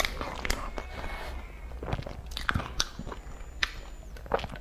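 Close-miked eating: a woman chewing a mouthful of pork-floss and seaweed sponge cake, with many short, sharp mouth clicks and crunches.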